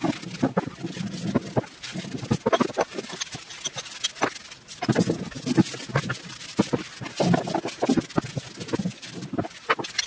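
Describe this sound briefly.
A rag rubbing boiled linseed oil onto old steel bench-vise parts, with frequent irregular knocks and clinks as the metal parts are picked up and set down on a wooden workbench.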